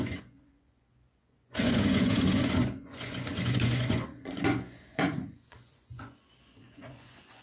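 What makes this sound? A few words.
sewing machine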